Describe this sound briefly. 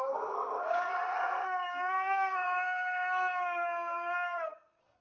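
Dog howling: two long howls.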